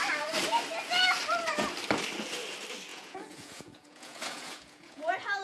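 Wrapping paper rustling and tearing as a present is unwrapped, with a woman's voice and laughter in the first second or so.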